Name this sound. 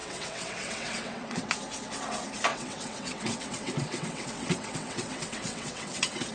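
whisk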